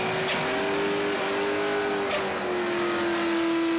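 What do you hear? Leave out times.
1997 Ford Mustang SVT Cobra's 4.6-litre DOHC V8 launching at a drag strip: a steady low engine note.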